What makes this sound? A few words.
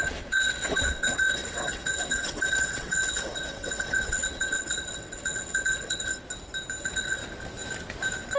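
dog bell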